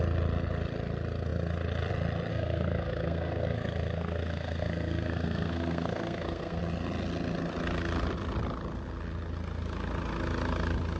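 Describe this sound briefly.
Helicopter coming in low and landing, its rotor and engine running loud and steady throughout.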